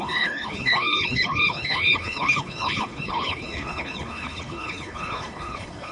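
A gull giving a long series of rising-and-falling yelping calls, about three a second, that fade toward the end, over a steady low background rumble.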